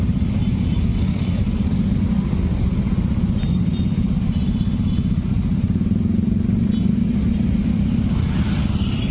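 A motor vehicle engine, like a motorcycle's, running steadily and loudly close by, with no rise and fall.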